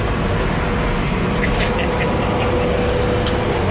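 Sherp amphibious ATV's Kubota diesel engine running steadily under load, heard from inside the cab as the vehicle pushes through pond water, its wheels churning up a foaming wave. A steady whine sits over the deep rumble.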